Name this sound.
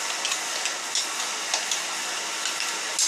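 torque wrench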